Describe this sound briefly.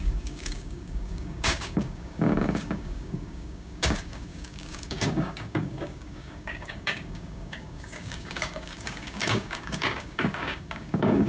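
Irregular handling noise from unpacking a label printer and its power adapter: scattered clicks and light rattles, with several louder knocks as parts are set down on a desk.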